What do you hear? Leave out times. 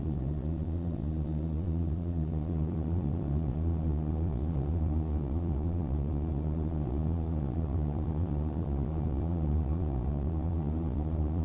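Boeing 757-200 cabin noise: a steady low rumble of the jet engines and rushing air, heard from inside the passenger cabin in flight.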